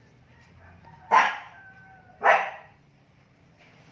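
A dog barks twice, two short barks a little over a second apart.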